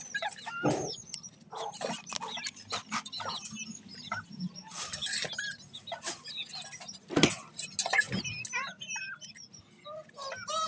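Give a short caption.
A caged flock of young Aseel chickens clucking and chirping in short, scattered calls.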